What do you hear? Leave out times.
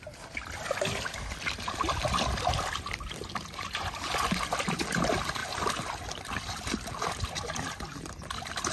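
Two otters playing in a pool: water splashing, sloshing and trickling, with irregular sharp splashes.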